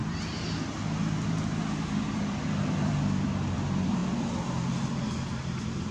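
A motor vehicle engine running steadily: a constant low hum with a wash of noise over it.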